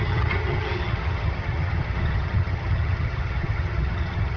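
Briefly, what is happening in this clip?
Wind buffeting the microphone of a bike-mounted camera while riding, over road and traffic rumble.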